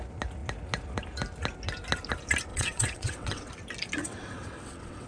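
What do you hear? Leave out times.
A drink being poured into a glass.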